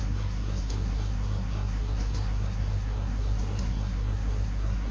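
A few faint computer mouse clicks, some in quick pairs, over a steady low electrical hum.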